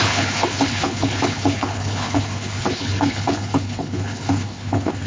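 A silicone spatula stirring paneer cubes through a thick, creamy gravy simmering in a nonstick pan, with light sizzling and soft wet clicks about twice a second as the spatula moves.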